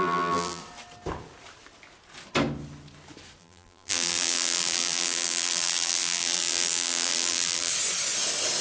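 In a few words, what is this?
pressure washer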